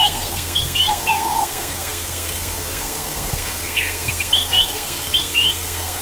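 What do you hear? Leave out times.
Newborn lion cub calling for its mother, a contact call.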